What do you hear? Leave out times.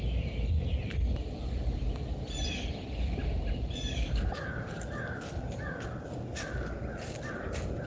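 Birds calling, in runs of short, quickly repeated caw-like calls, with a few higher calls and some scattered sharp clicks over a low, steady rumble.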